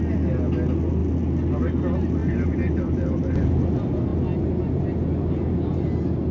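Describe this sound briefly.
Steady low drone of a jet airliner's engines and rushing air heard from inside the passenger cabin during the climb after takeoff.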